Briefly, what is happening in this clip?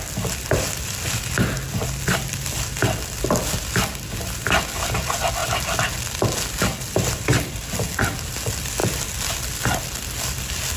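Egg fried rice sizzling in a nonstick wok as a wooden spatula stirs and tosses it, dry-frying the rice until the grains separate. The spatula makes frequent light taps on the pan.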